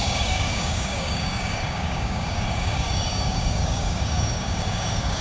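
Small jet aircraft's engines running at idle: a steady high whine over a continuous low rumble.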